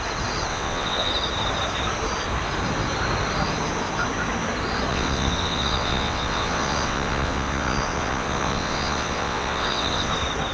Yeoeui-cheon Stream, Cricket Chirping
여의천 물살, 풀벌레
서울, 대한민국, 24 September 2019, ~17:00